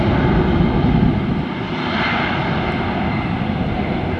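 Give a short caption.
Boeing 737 MAX 8's CFM LEAP-1B jet engines at takeoff power as it rolls down the runway.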